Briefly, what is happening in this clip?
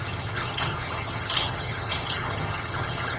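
Irregular sharp clicks of a computer mouse and keyboard, about a dozen in all.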